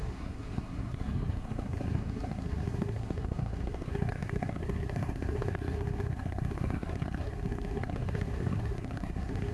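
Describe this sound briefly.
Harley-Davidson Softail's V-twin engine running under way with its ignition timing advanced, heard through a microphone inside a Bell Moto 3 helmet.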